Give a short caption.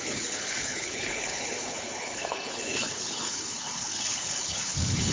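Cyclone-force wind and heavy rain lashing coconut palms and trees: a steady, loud rushing hiss.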